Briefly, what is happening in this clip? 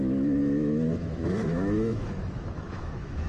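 Yamaha YZ250 250 cc two-stroke dirt bike engine heard from on board while riding, revving up and down over and over as the throttle opens and closes and the rider shifts. There are short drops in the engine note between pulls.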